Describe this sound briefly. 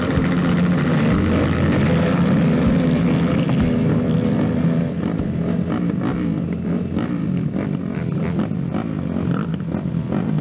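A pack of racing ATVs running at high throttle, engines revving loudly, with the pitch sweeping up and down as the quads accelerate and pass.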